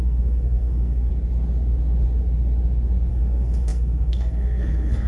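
Steady low hum, with two faint clicks about three and a half seconds in.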